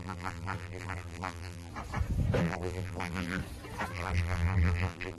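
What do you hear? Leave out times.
Young ducks calling over and over in short calls, with a few dull knocks from the wire-mesh door of their shelter being worked.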